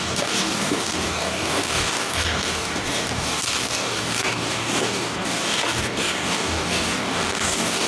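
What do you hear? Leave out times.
Plastic wrapping and packing tape crinkling and rustling as a taped parcel is cut open and pulled apart by gloved hands.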